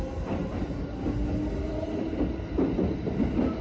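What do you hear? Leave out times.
Kintetsu electric train running.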